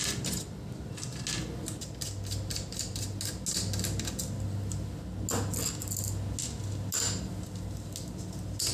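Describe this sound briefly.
Irregular small clicks and taps of plastic and metal as hands unlatch ribbon-cable connectors and free an HP ProBook laptop's motherboard from its chassis.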